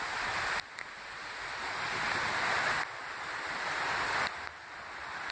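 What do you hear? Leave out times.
Heavy rain pouring on a flooded street, a steady rushing hiss of water, with cars pushing through the floodwater.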